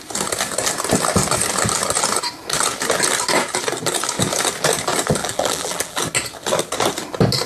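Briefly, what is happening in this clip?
Wire whisk beating a thin batter in a stainless steel bowl.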